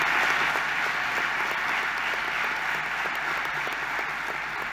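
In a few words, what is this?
applause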